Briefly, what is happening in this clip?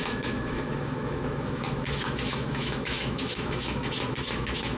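A tarot deck being shuffled by hand.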